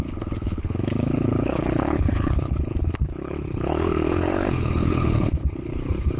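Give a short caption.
Pit bike's small single-cylinder four-stroke engine revving up and down as it is ridden over a rough dirt enduro track, picked up close by an onboard camera, with frequent knocks and rattles from the bike over bumps.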